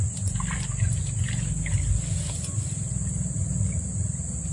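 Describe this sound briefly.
Insects droning steadily at a high pitch, over an uneven low rumble.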